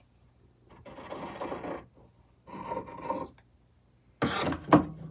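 Fabric scissors cutting through sewn cotton quilt fabric in two long rasping strokes, trimming a strip even and straight. Near the end come two sharp clacks as the scissors are put down on the sewing table.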